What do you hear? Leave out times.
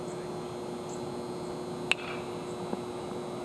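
Steady electrical hum on the recording.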